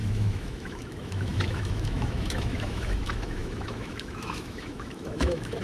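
Wet nylon net being hauled by hand over the side of a wooden boat, water dripping and splashing off the mesh, with scattered small clicks over a low steady rumble. A sharp knock sounds near the end.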